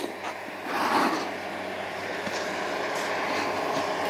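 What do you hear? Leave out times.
Continuous rushing and scraping of skis sliding and edging over hard-packed snow.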